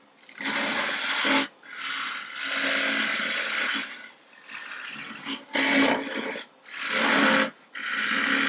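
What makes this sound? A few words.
wood lathe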